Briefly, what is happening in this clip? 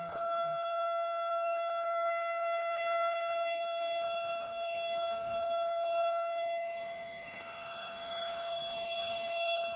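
Outdoor warning siren, the air raid type, sounding one loud, steady tone that holds without rising or falling.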